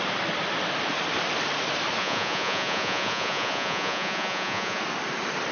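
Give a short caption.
Mountain stream rushing steadily, a continuous hiss of fast-flowing water.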